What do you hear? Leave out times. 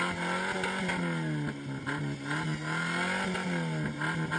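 Engine of a caged off-road 4x4 revving hard and dropping back over and over as it claws up a steep rutted dirt climb, making little headway.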